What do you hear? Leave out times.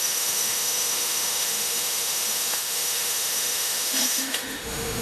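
Creality CV-01 Pro compact laser engraver running an engraving job: a steady machine hiss with a faint high whine.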